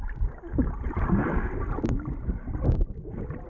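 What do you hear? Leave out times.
Swimming-pool water heard through a submerged camera: muffled churning and knocking with irregular surges as swimmers move.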